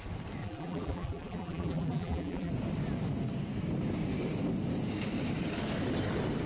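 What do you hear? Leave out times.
Strong wind buffeting the microphone of a camera on an open, moving chairlift: a steady, low, rushing noise.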